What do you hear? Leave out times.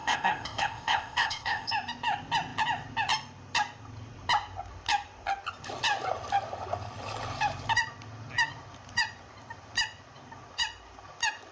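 American coots calling.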